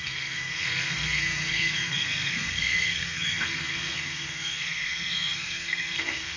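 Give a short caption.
HX708 RC toy helicopter's small electric rotor motors running in flight, a steady high whine whose pitch wavers slightly.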